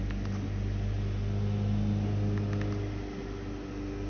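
Steady low background hum, with a few faint clicks about a third of a second in and again around two and a half seconds in.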